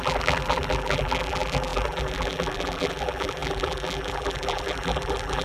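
Paddle steamer PS Waverley passing close by, its paddle wheels churning the water and its engine giving a steady mechanical noise.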